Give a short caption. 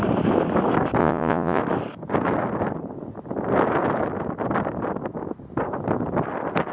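Airbus BelugaXL's twin Rolls-Royce Trent 700 turbofans on landing approach. The jet noise swells to its loudest.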